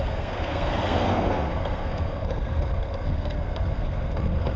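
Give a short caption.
Steady low rumble of road and wind noise from a camera moving close to the road surface.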